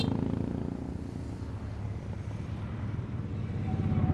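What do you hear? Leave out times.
Motorcycles riding past one after another in a long column, each engine swelling and fading as it goes by. Short horn beeps sound in small bursts.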